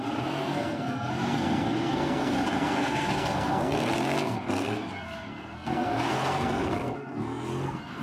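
Pickup truck engines revving hard and repeatedly, rising and falling, while the tyres squeal and skid as the trucks drift sideways in tyre smoke.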